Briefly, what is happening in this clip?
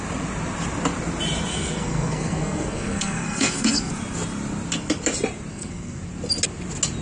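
Steady background noise with scattered sharp metal clinks and knocks, like tools striking a wheel rim.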